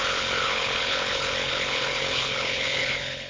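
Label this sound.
reciprocating saw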